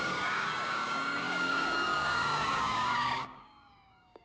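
Police car sirens wailing, several overlapping, over a low rumble. About three and a half seconds in the sound cuts off sharply, leaving one fainter siren tone sliding down in pitch.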